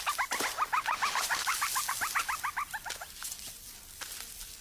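Meerkat giving a rapid run of short chirping calls, about eight a second, growing fainter and dying away about three seconds in.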